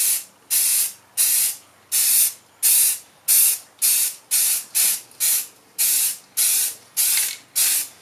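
Aerosol spray can hissing in short bursts, about two a second, as grey paint is sprayed in quick passes over a car body panel.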